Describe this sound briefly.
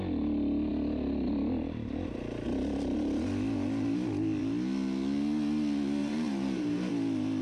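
Beta enduro motorcycle engine revving up and down again and again, its pitch rising and falling with the throttle.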